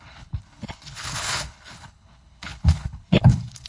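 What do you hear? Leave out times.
Minced pork filling being mixed with chopsticks in a stainless steel bowl.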